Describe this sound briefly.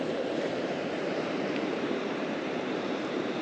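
River water flowing: a steady rushing hiss.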